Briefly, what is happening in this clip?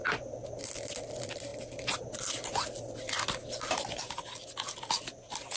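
Glossy slime being pressed, squeezed and stretched by hand, giving off sharp sticky clicks and crackles.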